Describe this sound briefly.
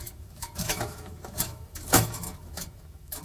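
Light, irregular clicks and taps of needle-nose pliers and fingers on the metal tabs and tubing of a refrigerator evaporator bracket as a new defrost heater is secured under the tabs.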